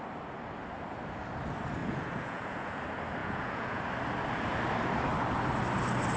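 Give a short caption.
Jet engine noise of a British Airways Boeing 777-200ER's Rolls-Royce Trent 800 engines on final approach, descending low toward the runway.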